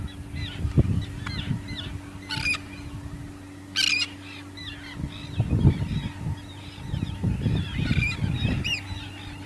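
Pied avocets calling: many short, clear calls overlapping one another, with two louder, harsher calls about two and a half and four seconds in.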